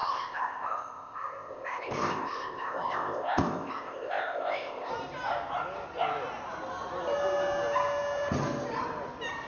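Small dog barking and yipping in short bursts while running an agility course, mixed with people's voices and calls around the arena and a few sharp knocks.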